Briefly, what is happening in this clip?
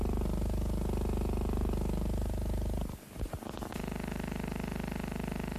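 Steady low hum of stacked, unchanging tones: the background noise of an old optical film soundtrack.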